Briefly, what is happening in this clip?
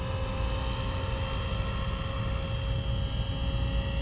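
Radio-controlled Trex 700 helicopter in a Bell Jet Ranger scale body flying: a steady whine from its rotor and drivetrain over a low rumble.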